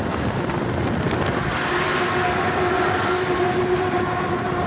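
Truck driving at highway speed, with steady road and wind noise while passing close alongside another truck, and a steady droning tone joining about two seconds in.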